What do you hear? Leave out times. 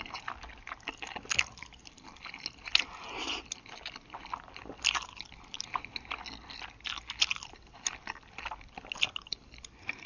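Eating sounds: spicy glass noodles from braised chicken being slurped and chewed.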